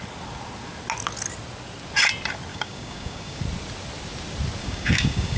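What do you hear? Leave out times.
Scattered clicks, knocks and scrapes of a caulking gun being worked and plywood pieces handled.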